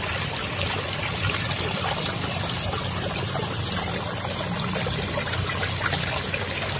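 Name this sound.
trickling water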